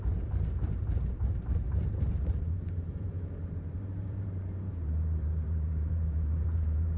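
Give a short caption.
Steady low drone inside a moving car's cabin: engine and road noise while driving.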